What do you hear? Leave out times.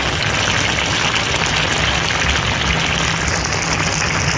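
Apple snail curry in a wok sizzling steadily as it cooks down, its sauce reduced nearly dry.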